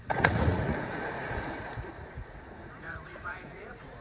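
Two people plunging together into a creek from about 15 feet up make a single loud splash a moment in. The churning water dies away over a second or so.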